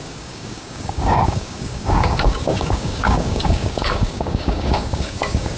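Cookware being handled on a stovetop: a single louder clunk about a second in, then a run of irregular light knocks and clinks of metal on a pot.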